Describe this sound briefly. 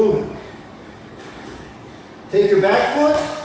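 A man's voice giving four short calls, with quiet stretches between them.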